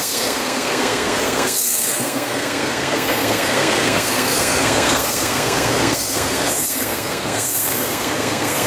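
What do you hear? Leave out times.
Double-stack container freight train rolling past: a loud, steady rush of steel wheels on rail.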